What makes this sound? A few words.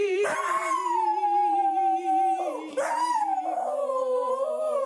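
dog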